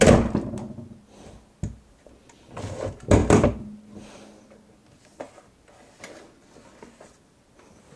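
The Cinch binding machine's hand-lever hole punch clunking twice, about three seconds apart, as its handle is worked to punch wire-binding holes through a stack of paper. Quieter paper rustling and small clicks follow as the punched sheets are taken out.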